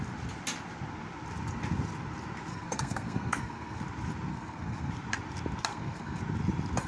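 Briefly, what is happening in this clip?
A metal spoon tossing wet apple slices in a stainless steel bowl, with irregular, repeated sharp clinks of spoon on bowl over a steady faint hum.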